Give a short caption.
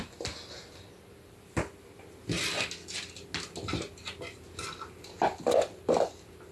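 Oriental kittens scrambling and play-fighting around a fabric cat bed on a wooden floor: scattered thumps, scrabbling and rustling.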